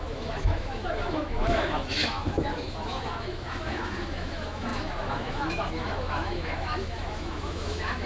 楊梅第一市場, Yangmei Dist., Taoyuan City - Old traditional market
Old traditional market, traffic sound, vendors peddling Binaural recordings, Sony PCM D100+ Soundman OKM II
Taoyuan City, Taiwan, August 2017